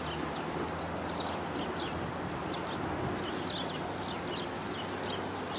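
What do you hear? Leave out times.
Small songbirds chirping, many short high calls scattered throughout, over a steady background hiss with a faint low hum.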